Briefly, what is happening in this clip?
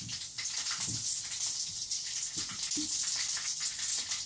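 Breaded chicken drumsticks frying in hot sunflower oil in a pan: a steady sizzle full of small crackles.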